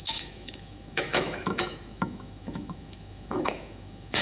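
A series of light glass taps and clinks as a glass test tube knocks against a small glass jar of salt while salt is added to it, then a sharp, louder clack near the end as the tube is set back into a wooden test-tube rack.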